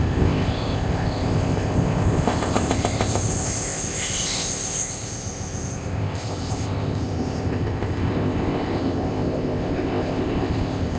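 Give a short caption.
Freight train of autorack cars rolling past close by: a steady rumble and clatter of steel wheels on the rails, with brief high-pitched wheel squeals.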